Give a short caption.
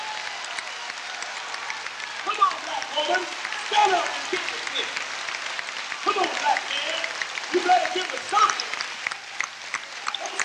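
Audience applauding steadily, with scattered voices calling out and talking within the crowd.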